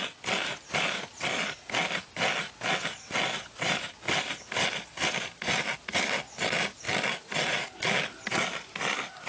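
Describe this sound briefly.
A coconut half scraped by hand against the toothed blade of a stool-mounted coconut grater, shredding the white flesh.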